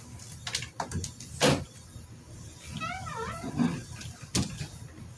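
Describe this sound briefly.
A few sharp knocks and clicks.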